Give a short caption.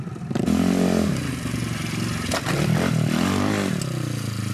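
Small pit bike engines revving up and easing off again and again, about five rises and falls in pitch, as the bikes are ridden over dirt jumps.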